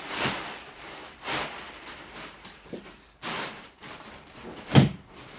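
Plastic wrapping rustling and crinkling in several swells as it is pulled off a memory foam mattress, with a single sharp thump about five seconds in.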